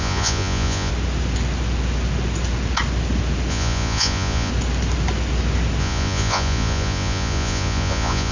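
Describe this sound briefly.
Computer mouse clicking.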